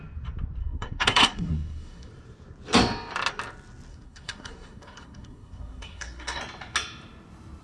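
Aftermarket metal grille knocking and clattering against the radiator support as it is pushed and lined up into place, with one loud clank about two and a half seconds in. Near the end come short clicks as a top mounting bolt is worked with a ratchet.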